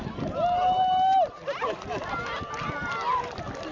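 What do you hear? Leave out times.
A crowd of spectators shouting and cheering, several voices over one another.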